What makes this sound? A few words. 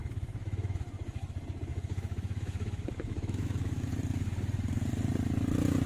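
motorcycle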